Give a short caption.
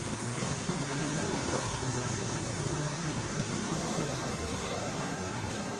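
Street traffic: a steady low rumble of vehicle engines.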